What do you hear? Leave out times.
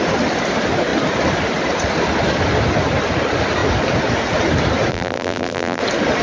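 Shallow river current rushing over choppy riffles, a steady even noise.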